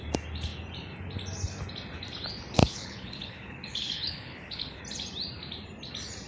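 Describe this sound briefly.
A chorus of wild birds chirping and calling, with many short high-pitched notes overlapping throughout, over a low steady rumble. A few sharp clicks stand out.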